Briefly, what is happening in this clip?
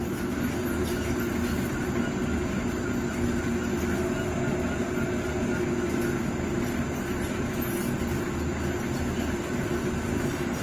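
Welly Puffing Machine S-3 grain snack extruder running steadily at start-up on brown rice: a constant mechanical drone from the motor and the extruder screw inside.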